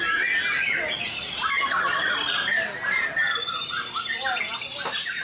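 Caged songbirds singing all at once in a dense chorus of quick whistles, trills and chatter, among them a white-rumped shama (murai batu). The chorus gets somewhat quieter toward the end.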